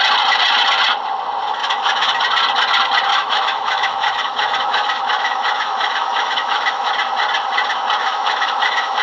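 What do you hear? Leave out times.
A DCC sound decoder in a Bachmann OO-gauge Class 47 model plays a recorded Class 47 Sulzer diesel engine through the model's small speaker.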